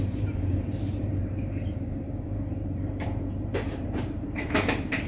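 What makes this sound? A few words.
handling noise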